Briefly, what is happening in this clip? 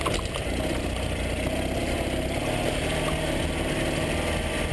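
Ural sidecar motorcycle's flat-twin engine running as the rig drives along a rough dirt trail.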